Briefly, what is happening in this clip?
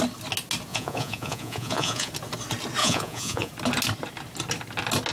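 Plastic joints and parts of a Transformers Dark of the Moon Bumblebee action figure clicking and snapping as it is transformed by hand, a run of short, irregular clicks.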